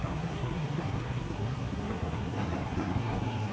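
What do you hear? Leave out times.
Motorcycle and road-traffic engines running steadily.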